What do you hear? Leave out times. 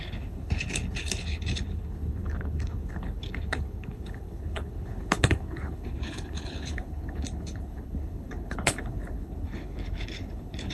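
A cat faintly crunching dry kibble, in short spells of chewing with scattered sharp clicks in between.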